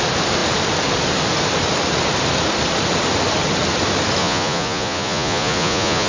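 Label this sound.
weir water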